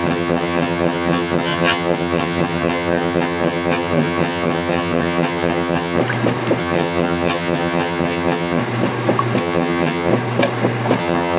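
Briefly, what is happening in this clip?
KitchenAid direct-drive top-load washing machine agitating a load in water: its large finned agitator sloshing the wash in a quick, even rhythm over a steady motor hum, with a few sharp clicks.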